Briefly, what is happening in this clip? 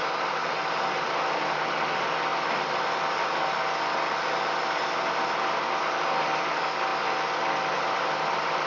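Plastic film agglomerator running steadily, its motor and rotor churning waste plastic, with a constant hum and an even rushing noise.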